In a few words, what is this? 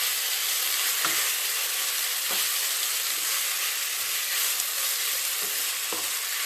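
frying pan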